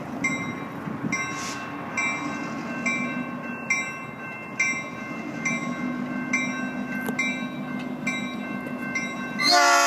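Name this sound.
crossing bell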